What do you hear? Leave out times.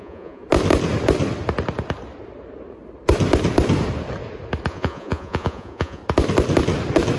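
A 100-shot, 26 mm firework cake firing its shells.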